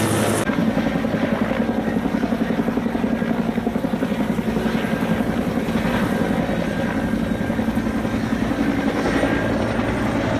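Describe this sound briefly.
Firefighting helicopter flying with a bucket on a longline: loud, continuous rotor chop and engine noise.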